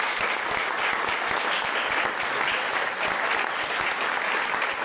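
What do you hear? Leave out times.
An audience applauding: many hands clapping, dense and steady.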